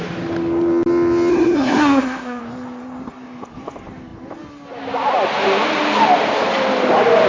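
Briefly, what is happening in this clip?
Race car engines at full throttle on a hill climb, several cars one after another, each climbing in pitch and dropping sharply at each upshift.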